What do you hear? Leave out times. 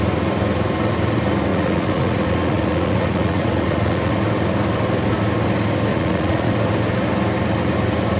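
Heavy diesel engine of construction machinery running steadily at a constant pace.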